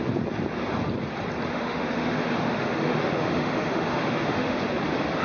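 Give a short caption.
Steady rushing and churning of water pouring down a concrete salmon fish ladder crowded with returning salmon.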